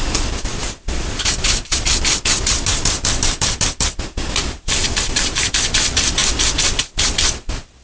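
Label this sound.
brush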